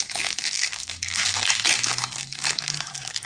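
Foil Pokémon booster-pack wrapper crinkling and tearing in the hands as it is opened and the cards are pulled out: a busy run of irregular crackles.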